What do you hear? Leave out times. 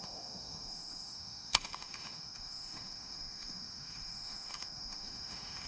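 Insects singing in a steady high-pitched chorus.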